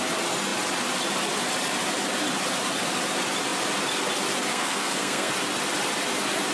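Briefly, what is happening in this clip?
Pet food extrusion line running: a steady, loud rushing hiss of motors and machinery.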